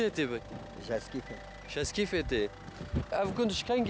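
Men talking in short phrases with brief pauses between them.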